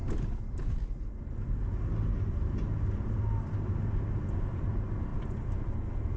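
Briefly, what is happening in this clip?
A car being driven: a steady low rumble of engine and road noise.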